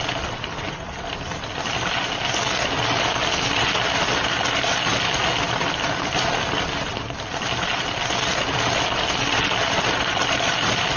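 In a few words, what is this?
rain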